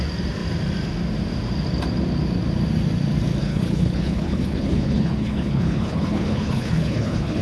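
A motorcycle engine running steadily, with no revving.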